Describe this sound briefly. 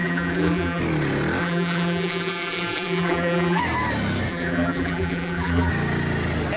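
Side-by-side UTV engine running under load, revving up and falling back several times as it is driven along a flooded trail.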